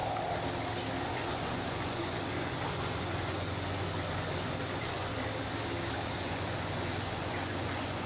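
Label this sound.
insects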